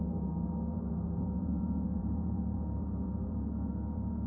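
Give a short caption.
Large hanging gongs sounding together in a continuous, dense wash of many overlapping tones over a low hum, kept going by soft mallet strokes rather than sharp strikes.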